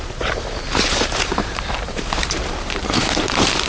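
Light splashing and sloshing of water at the bank's edge as a large pike is held in the shallows and let go, with scattered rustles of clothing and dry grass. The splashes grow busier near the end as the fish pulls free and swims off.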